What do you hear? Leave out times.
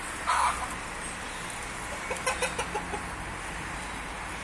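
Chickens clucking.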